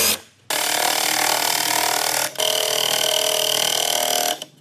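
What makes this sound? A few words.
power tool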